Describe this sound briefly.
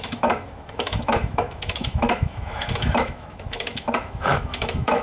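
Ratcheting torque wrench clicking in quick, irregular runs as it is worked back and forth on a cylinder head bolt.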